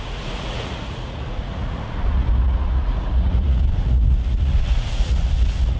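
Storm surf breaking against a concrete seawall: a continuous hissing wash of waves, getting louder about two seconds in as a big wave hits the wall, with heavy wind buffeting the microphone.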